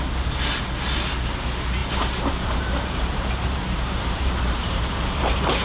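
Diesel-hauled passenger train running: a steady low rumble with wheel and rail noise, and a few sharp clicks near the end.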